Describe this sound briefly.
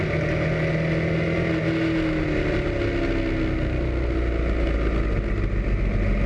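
Sport motorcycle engine running while riding, heard close from the front fork, its pitch rising and falling as the bike speeds up and slows through the curves, over a steady low rumble and road noise.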